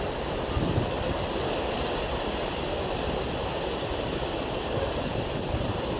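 Steady rushing noise of wind and moving water.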